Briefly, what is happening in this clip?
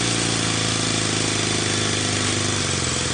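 A Lego vacuum engine running, driven by suction, over a steady high whine from the vacuum that powers it.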